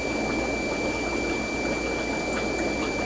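Steady bubbling and trickling of water from air-driven aquarium sponge filters, with a thin steady high tone over it.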